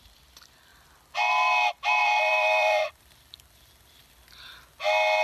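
Wooden toy train whistle blown in two pairs of toots, each pair a short toot followed by a longer one, every toot a chord of several tones sounding together.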